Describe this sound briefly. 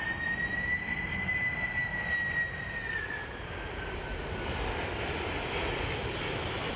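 Boeing 767-300ER jet airliner's twin turbofan engines on final approach, passing overhead: a steady rush of jet noise.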